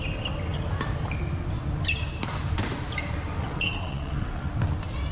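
Badminton rally on a wooden sports-hall floor: sharp racket strikes on the shuttlecock and short, high squeaks of court shoes, several in quick succession, over a steady low hall rumble.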